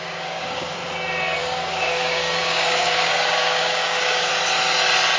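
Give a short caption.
Caterpillar compact track loader running while it works topsoil.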